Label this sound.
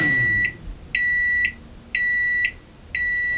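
microwave oven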